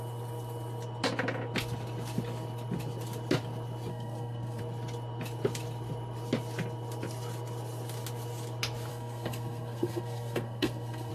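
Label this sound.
cabinet wiping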